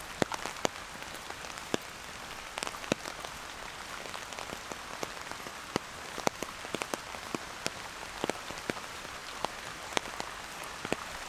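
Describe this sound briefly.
Steady rain falling, with frequent sharp, irregular ticks of single drops landing close by.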